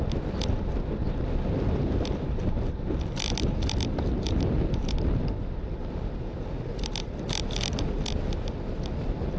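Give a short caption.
Wind rushing over the microphone and tyre noise of a road bike descending at speed on asphalt, with irregular sharp clicks and rattles scattered throughout.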